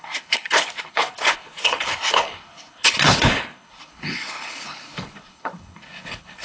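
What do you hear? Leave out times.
Plastic housing of a Dodge Ram TIPM (Totally Integrated Power Module) being pried and pulled apart by hand: a run of clicks, clacks and plastic rubbing.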